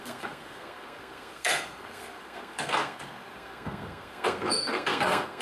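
Plastic lid of a CB-500T currency box (a cash box) shut with a sharp knock about one and a half seconds in. It is followed by a further knock and then a run of clicks and rattles as the lid is pressed down and fastened, one with a brief metallic ring.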